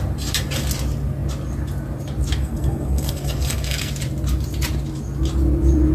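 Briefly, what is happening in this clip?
Scattered light scrapes and clicks of a small knife working through thin sesame dough on plastic film, with soft rustling of the film as cut rounds are lifted.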